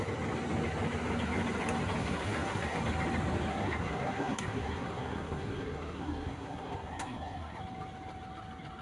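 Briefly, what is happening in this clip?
Diesel-electric locomotive hauling a passenger train.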